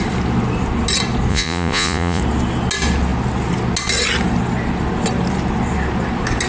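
A spoon stirring raw mutton pieces with green chillies and spices in a pressure cooker, scraping and knocking against the pot now and then.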